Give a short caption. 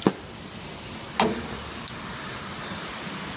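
Magnetic torpedo level tapped down and moved over a van's sheet-metal roof, picking up metal drill shavings: four sharp clicks.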